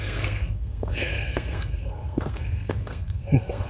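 A man breathing deeply in the open air, two audible breaths about a second apart, with faint ticks and rustles over a steady low rumble, then a short 'hmm' near the end.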